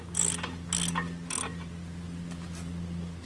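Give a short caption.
Socket ratchet wrench clicking in short runs of strokes as a bolt on a cast-iron feed grinder pulley hub is turned.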